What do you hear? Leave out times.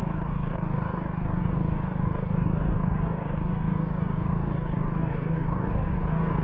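Motorcycle engine running steadily at low speed on a rough stony dirt road, an even low hum with road and wind noise over it.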